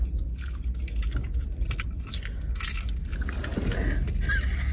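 Light jingling and clinking of small metal objects being handled inside a car, over a steady low hum.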